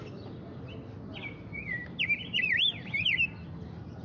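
Caged male rose-breasted grosbeak singing one rich, warbling whistled phrase of about two seconds, starting a little over a second in.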